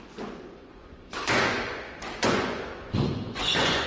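Squash ball being struck by rackets and hitting the court walls during a rally: two faint knocks at the start, then four loud, echoing strikes about a second apart. A shoe squeaks on the wooden floor near the end.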